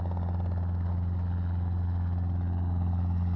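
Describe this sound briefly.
An engine running steadily at idle: a loud, even, low drone that does not change in pitch.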